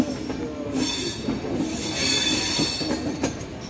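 Passenger train coaches rolling out of a station, heard from on board: a steady rumble of steel wheels on rail, with a high-pitched wheel squeal over it and a few sharp clicks.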